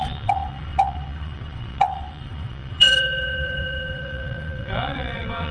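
Buddhist wooden fish (mõ) struck in a short uneven run of knocks, followed a second later by one strike of a Buddhist bowl bell that rings on and fades. A monk's chanting begins about four and a half seconds in.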